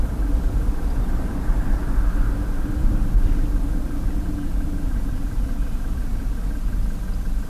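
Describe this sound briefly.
Steady low engine and tyre rumble heard inside the cabin of a vehicle driving on a motorway.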